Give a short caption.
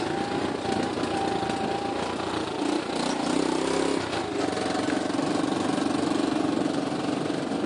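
Motorbike engine running as it rides along a rough dirt footpath.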